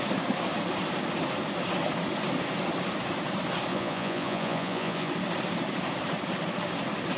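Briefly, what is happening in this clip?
Steady rush of water gushing from a fish-stocking truck's large discharge pipe and splashing into a lake as live trout are flushed out.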